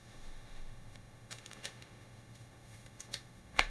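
A few light, scattered clicks and taps from hands at work on a tabletop, with the sharpest one near the end.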